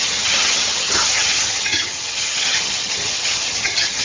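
Shrimp, chili and garlic stir-frying in oil in a wok, a steady high sizzle. A metal spatula stirs the food and scrapes the pan a few times in short strokes.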